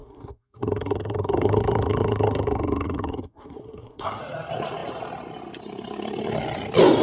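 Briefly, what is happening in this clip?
Big cat roaring and growling in long, low, pulsing rumbles broken by short pauses.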